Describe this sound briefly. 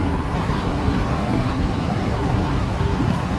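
Steady outdoor background noise with no distinct events, heaviest in the low range.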